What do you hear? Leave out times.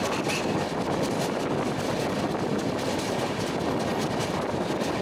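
Double Decker Express train running at speed: a steady, loud rumble of wheels on rail.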